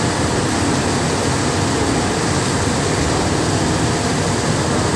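Steady drone of heavy machinery running: an even rushing noise with faint steady hum tones underneath, unchanging, with no knocks or other distinct events.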